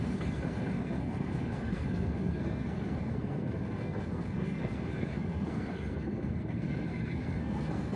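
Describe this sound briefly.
Freight train of open gondola wagons rolling past close by: a steady loud rumble of steel wheels on rail, with clatter from the wheels and a thin high steady squeal riding over it.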